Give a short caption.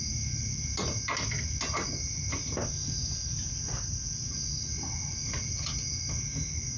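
Scattered clicks and knocks of hand tools and metal parts as the outboard's lower unit is bolted back on.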